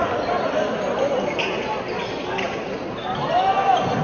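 A handball bouncing on a wooden sports-hall floor, a few sharp knocks over the steady echoing murmur of the hall, with players' voices.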